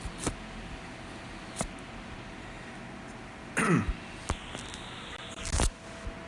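A man clears his throat with a falling, gravelly sound about three and a half seconds in, then gives one short loud cough about five and a half seconds in. Several light clicks and knocks come in between.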